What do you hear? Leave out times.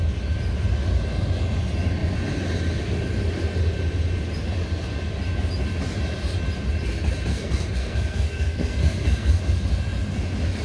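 Freight train cars (gondolas, covered hoppers and tank cars) rolling past: a steady heavy low rumble with rapid wheel clatter on the rails and a thin steady high whine above it.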